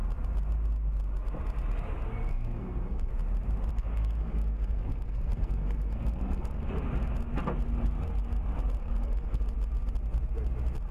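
Steady, loud low rumble of a car driving in city traffic, engine and road noise picked up by a dashcam microphone inside the cabin.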